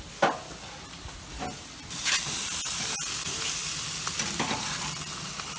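Burger patties sizzling on a grill grate, the sizzle coming up suddenly about two seconds in and holding steady. A single knock is heard about half a second in.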